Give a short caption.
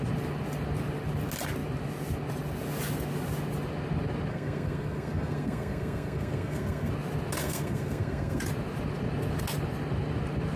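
Cardboard shipping box being cut open with a pocket knife and handled: a few sharp cardboard cracks and clicks, about six in all.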